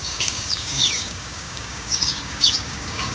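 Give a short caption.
Coloured pencil scratching on notebook paper in many short strokes, heard as quick high scratches throughout.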